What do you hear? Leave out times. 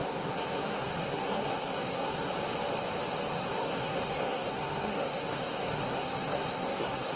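A steady, even rushing noise that does not change, like machine or room background noise.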